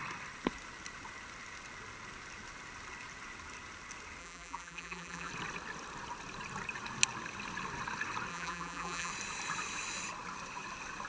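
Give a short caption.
Underwater ambient sound on a scuba dive.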